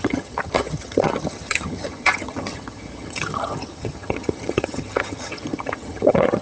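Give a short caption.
Close-miked eating sounds: wet chewing and mouth noises with many small, sharp crunches from a soft layered cake with a crumbly topping.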